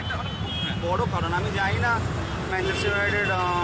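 A man's voice talking over the steady rumble of road traffic on a city street.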